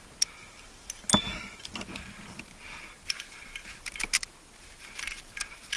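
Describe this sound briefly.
Metal climbing gear (carabiners and cams) clinking and jangling in irregular bursts of sharp clicks and short high rings as the climber moves up the crack and cleans the protection.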